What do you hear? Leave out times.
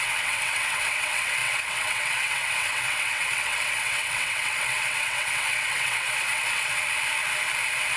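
Steady road and wind noise from a 2012 Mercedes-Benz C250 Coupe cruising at road speed, an even hiss with no breaks or changes.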